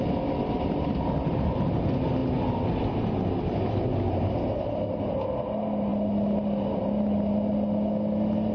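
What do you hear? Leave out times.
BMW Z4's engine running hard at speed, its note held fairly steady for a long stretch.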